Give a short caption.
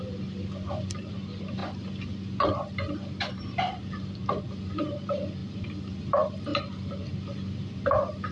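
Wooden spoon scraping and knocking against a pot while stirring onions and garlic frying in oil.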